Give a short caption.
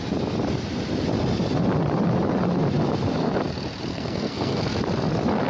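Steady road noise from a vehicle driving through city traffic, with wind rushing over the microphone. The engine sounds of passing traffic swell and fade now and then.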